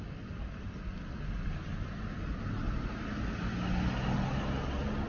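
Road traffic on a town street: car engine and tyre noise, steady at first, then swelling about three seconds in as a vehicle goes by close, and easing off just before the end.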